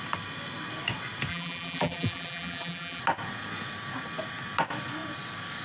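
Knife chopping raw chicken on a round wooden log-slice chopping block: about six sharp, separate chops at uneven intervals, three of them much louder than the rest, then the chopping stops.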